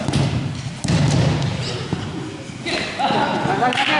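Futsal ball kicked hard in a free kick, a sharp thud, then a louder bang about a second in as the ball strikes something, followed by players' voices.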